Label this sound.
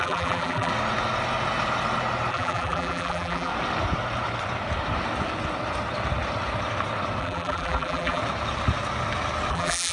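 truck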